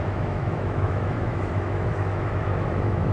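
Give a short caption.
Piston-engine propeller aircraft flying a low pass along the airfield, its engine a steady drone heard from a distance.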